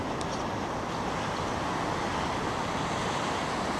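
Steady, even rush of breaking surf and wind on the microphone of a helmet-mounted GoPro.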